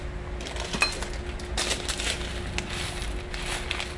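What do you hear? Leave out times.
Irregular sharp clicks and light rattles from handling a plastic airsoft pistol magazine and a bag of plastic BBs.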